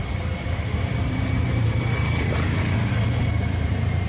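A steady low rumble, growing louder about a second in, with one sharp click about halfway through.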